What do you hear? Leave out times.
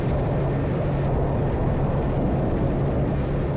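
Robalo R160 center-console boat underway: its outboard motor running steadily at cruising speed, a constant low hum, under a loud, even rush of wind and water past the hull.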